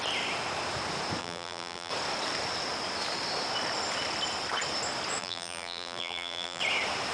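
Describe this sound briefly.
Steady rush of a storm-swollen creek in flood, with a thin high steady whine over it and clusters of short, high chirping calls now and then.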